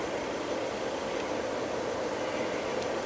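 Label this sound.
room tone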